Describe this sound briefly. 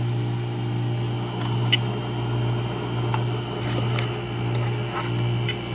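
Rheem hybrid heat pump water heater running in heat pump mode.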